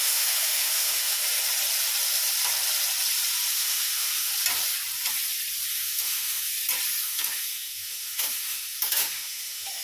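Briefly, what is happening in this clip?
Cubed potatoes frying in hot oil in a steel kadai: a loud, steady sizzle that slowly fades, with a metal spatula scraping and knocking against the pan now and then.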